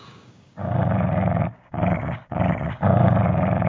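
A low, dog-like animal growl, in four stretches of under a second each, starting about a second in.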